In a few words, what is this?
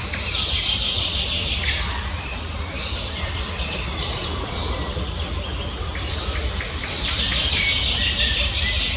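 songbird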